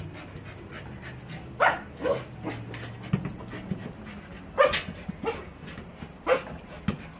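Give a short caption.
A dog barking in short, sharp barks, about a dozen at uneven intervals, with panting between them.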